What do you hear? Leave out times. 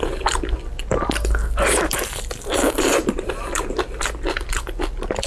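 Close-miked eating: biting and chewing meat off a bone, with irregular crunching and wet mouth clicks throughout.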